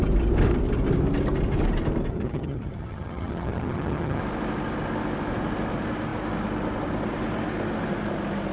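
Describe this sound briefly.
Off-road 4x4 driving on a rough stony dirt track: engine running with many small knocks and rattles.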